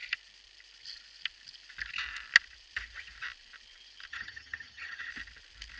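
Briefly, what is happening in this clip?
Traxxas Spartan RC boat's brushless motor whining at speed.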